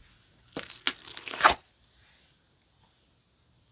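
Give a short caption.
Micro snow slime being worked by hand, crackling and popping sharply.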